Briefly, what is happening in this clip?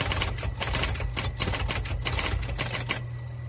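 IBM Model D electric typewriter typing in bursts of rapid sharp key strikes, with short pauses. Its motor hums steadily underneath, and the carriage returns between lines.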